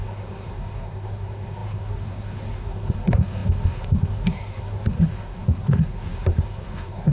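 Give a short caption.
Typing on a computer keyboard.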